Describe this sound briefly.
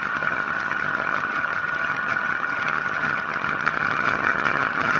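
Steady rush of wind and tyre noise from a road bike coasting downhill at speed, heard through an action camera's microphone.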